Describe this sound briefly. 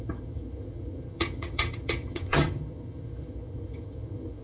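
Metal utensils clinking against a plate and roasting pan.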